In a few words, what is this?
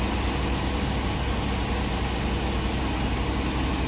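truck engine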